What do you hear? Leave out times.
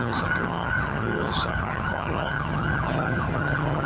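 Emergency vehicle siren on its yelp setting.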